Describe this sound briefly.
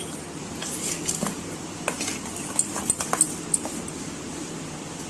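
Steel spoon clinking and scraping against stainless-steel bowls as cake batter is spooned from a mixing bowl into a small steel bowl.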